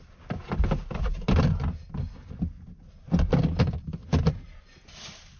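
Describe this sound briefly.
Gear being shifted around on a truck bed: a run of irregular knocks and thumps.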